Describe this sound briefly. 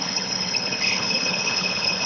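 Metal lathe turning a cast-iron brake disc, the tool cutting steadily against the spinning iron with a steady high-pitched whine over the machine's hum.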